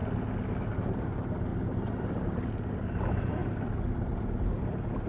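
Boat motor running steadily: a low, even hum that does not change.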